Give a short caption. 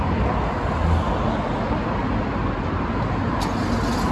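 Steady noise of road traffic passing by a street.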